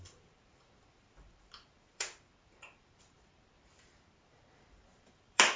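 Hands striking and brushing against each other during sign language, giving a few sharp claps: one at the start, another about one and a half seconds in, and the loudest just before the end, with faint clicks in between.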